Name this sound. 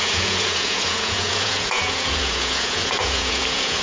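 sizzling food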